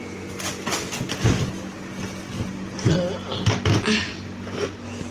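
Handling of a blue plastic storage drum and the plastic bag of flour inside it: rustling and a few knocks, over a steady low hum.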